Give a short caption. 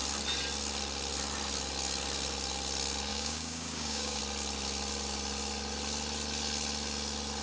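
The uncovered replacement diesel engine of a Samsung SE350LC-2 excavator runs steadily under hydraulic load as the machine digs and swings.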